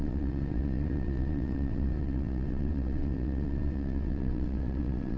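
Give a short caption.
Airliner cabin noise.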